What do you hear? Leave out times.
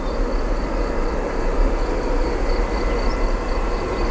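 McDonnell Douglas MD-11F freighter's three jet engines at takeoff thrust, a loud, steady rumble as it rolls down the runway and climbs away.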